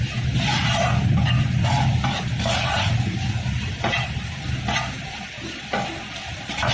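Wooden spatula stirring and scraping carrots, peas and onion in a frying pan, with a light sizzle of the vegetables frying. Irregular scrapes come roughly once a second.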